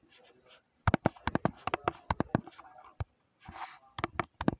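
Fingers tapping quickly and irregularly while typing on a phone's touchscreen keyboard, in two runs of sharp clicks, with a short hiss between them.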